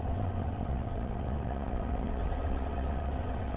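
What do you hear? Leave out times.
Triumph adventure motorcycle's engine running steadily at low revs while the bike rolls slowly over a cobblestone road, heard close up from the bike itself.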